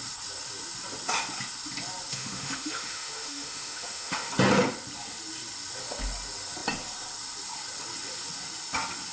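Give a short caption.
Kitchen tap running steadily into a sink during hand dishwashing.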